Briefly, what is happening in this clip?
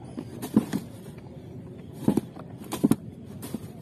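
A handful of short, sharp taps and knocks at irregular intervals.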